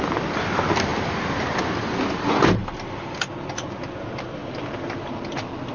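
A single loud thump about two and a half seconds in, followed by a few light clicks, over steady background noise.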